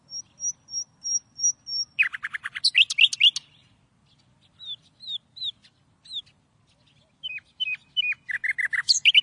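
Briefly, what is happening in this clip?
Caged songbird singing.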